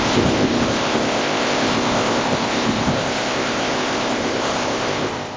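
Waterfall: a steady rush of falling water and spray, which cuts off suddenly a little after five seconds in.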